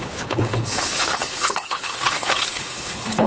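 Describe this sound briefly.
Handling of meat skewers and a charcoal fire: scattered sharp clicks and knocks over light sizzling and crackling.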